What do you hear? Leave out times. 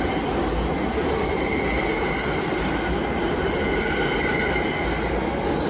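New York City subway R160B train running between stations: a steady rumble of wheels on rail, with high-pitched wheel squeal that comes and goes.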